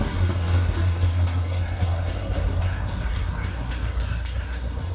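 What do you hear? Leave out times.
ACE commuter train passing at speed.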